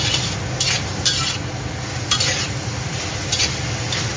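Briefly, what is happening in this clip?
Shrimp sizzling in hot oil in a frying pan.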